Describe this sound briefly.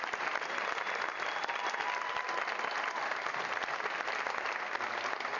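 Audience applause.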